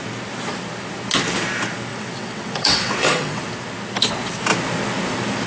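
Dash-mounted Carling Contura rocker switches for the front and rear lockers being flipped on and off: four sharp clicks about a second and a half apart, each followed a fraction of a second later by a fainter click.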